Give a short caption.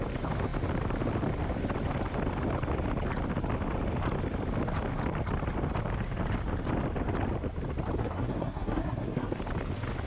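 KTM 1190 Adventure V-twin engine running at road speed under steady wind rush on the camera microphone.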